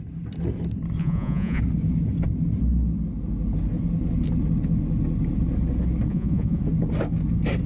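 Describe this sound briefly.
2015 Chevrolet Camaro SS's 6.2-litre V8 running at low speed as the car creeps up onto ramps, heard from inside the cabin, with a few sharp clicks and knocks along the way.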